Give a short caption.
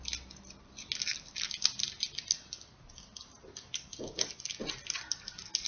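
Small plastic packaging being handled and opened by hand: a run of light clicks and crinkles that comes and goes.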